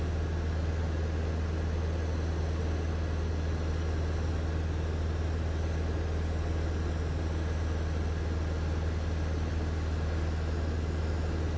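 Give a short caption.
Cockpit noise of a Robin DR400 light aircraft in flight: the single piston engine and propeller running steadily with a low, even drone, heard inside the cabin.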